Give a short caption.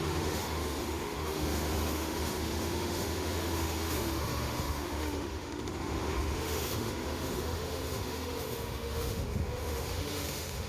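Gas string trimmer's small engine running loudly as the line cuts grass, its revs rising and falling as the throttle is worked.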